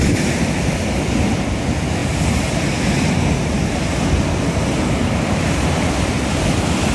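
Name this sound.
sea waves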